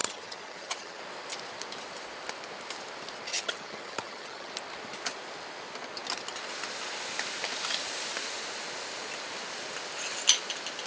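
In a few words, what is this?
handling noise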